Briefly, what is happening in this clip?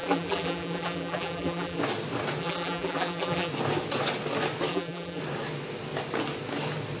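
Cake batter being mixed by hand in a glass bowl: soft, irregular wet pats and squishes.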